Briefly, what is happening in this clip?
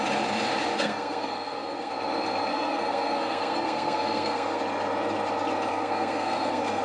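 Bandsaw running steadily while its blade cuts through a block of timber being fed by hand.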